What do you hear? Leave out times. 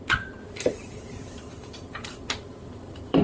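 Silkscreen printing work: a string of scattered knocks, clicks and taps as tools and equipment are handled, some with a short squeak.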